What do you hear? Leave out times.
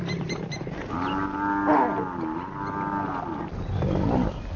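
African buffalo bellowing in distress as lions attack it.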